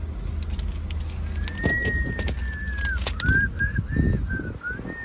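A high, thin whistle over a low steady engine hum. It comes as one long held note, then a quick run of short rising-and-falling notes, then another long held note, with a few soft knocks between.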